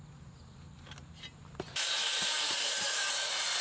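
A Big Foot beam saw, a large circular saw, starts about two seconds in and cuts steadily through a pressure-treated 6x6 post, loud and even. Before it, only faint handling clicks.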